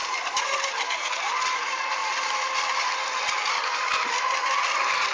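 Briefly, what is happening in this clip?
Several FSR-E class electric-powered racing model boats running at speed at once: a steady motor whine with slight rises and falls in pitch over a rush of spray.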